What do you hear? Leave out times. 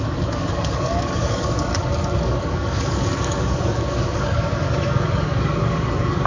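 A fork beating eggs against the inside of a steel mug.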